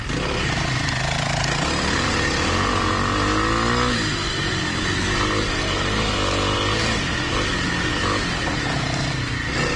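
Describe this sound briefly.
Dirt bike's single-cylinder four-stroke engine being ridden hard.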